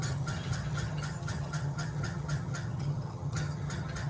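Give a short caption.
A steady low engine rumble.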